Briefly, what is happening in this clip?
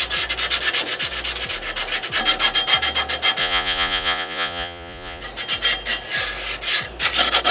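A scrap of grip tape rubbed rapidly back and forth against the edge of a scooter deck's grip tape, making a fast, scratchy sanding sound. It is filing the grip tape's edge smooth so it won't peel.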